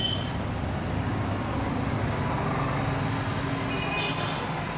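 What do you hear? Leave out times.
Steady background noise of vehicle engines and road traffic.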